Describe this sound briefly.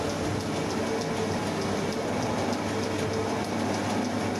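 Electric wood lathe running, spinning a long wooden blank as it is turned round, with a steady motor hum under a dense grinding noise and light, evenly repeated ticks.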